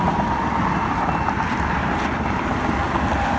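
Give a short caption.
Coal hopper cars of a freight train rolling past with a steady rumble of wheels on rail.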